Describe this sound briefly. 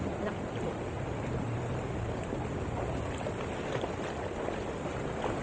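Steady rush of a shallow, rocky river's flowing water.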